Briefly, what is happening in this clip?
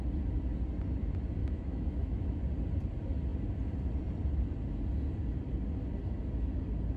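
Steady low rumble inside an airliner cabin descending on approach to land, with a faint steady high whine over it.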